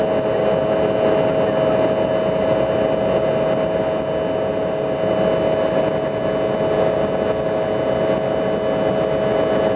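Steady jet airliner engine and airflow noise heard inside the passenger cabin while climbing out after takeoff, with a constant droning tone over the rush.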